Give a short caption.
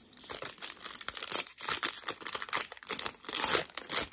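Foil wrapper of a 2021 Panini Contenders football card pack being torn open and pulled apart by hand, crinkling and crackling densely throughout.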